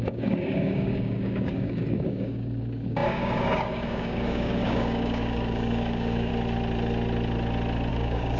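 Kubota U25 mini excavator's diesel engine running steadily under load while digging a trench, with a few sharp knocks of soil and stones against the bucket near the start. About two and a half seconds in, the engine sound shifts and becomes fuller.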